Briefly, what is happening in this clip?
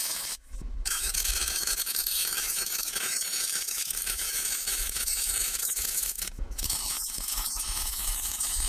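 Arc welding steel overhead.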